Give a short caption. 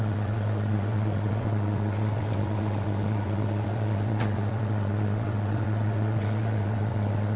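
A steady low machine hum that holds constant throughout.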